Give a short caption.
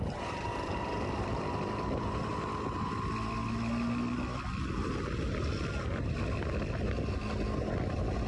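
Motorcycle engine running steadily while being ridden.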